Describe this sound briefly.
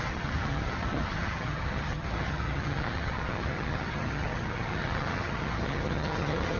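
A flood-swollen river in spate, muddy water rushing past in a steady, dense noise.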